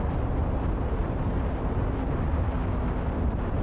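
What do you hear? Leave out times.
Steady road and wind noise from a moving vehicle, with a faint engine hum holding a near-steady pitch.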